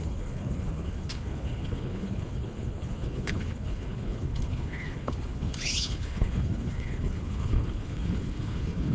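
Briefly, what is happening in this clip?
Outdoor street ambience beside a road: a steady low rumble.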